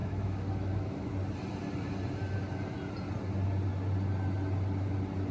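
JR E235 series 1000 electric multiple unit standing at the platform, its equipment giving a steady low hum that grows louder about three and a half seconds in.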